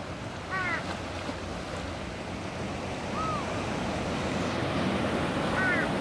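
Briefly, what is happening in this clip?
Sea surf washing in slow swells, with gulls giving short calls over it, now singly and now in quick runs of three or four.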